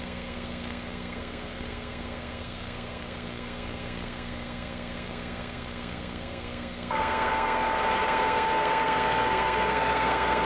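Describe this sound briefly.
A steady electrical hum with faint hiss from VHS tape playback.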